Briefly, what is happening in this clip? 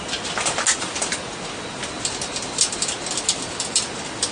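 Irregular light clicks and clinks of a hand tool and small fasteners against an aluminum angle beam.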